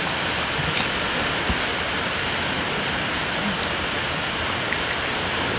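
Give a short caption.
Steady rain falling, with scattered drops ticking close to the microphone.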